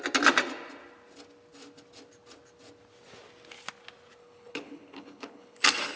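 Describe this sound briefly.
Sheet-metal battery covers clank into place.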